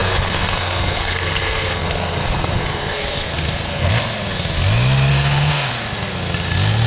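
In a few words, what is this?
chainsaw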